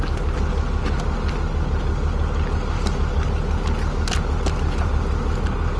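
A diesel engine running steadily at a low idle, with a few light clicks and one sharp knock about two-thirds of the way through.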